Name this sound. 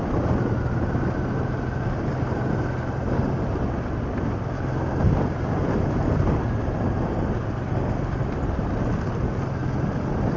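motorcycle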